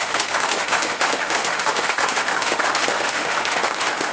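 A small group of people applauding, a dense run of hand claps.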